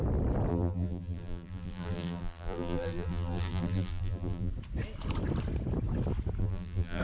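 Hooked smallmouth bass thrashing and splashing at the surface beside an aluminium boat, with heavy wind buffeting the microphone. Near the end there is a drawn-out human exclamation falling in pitch as the fish is netted.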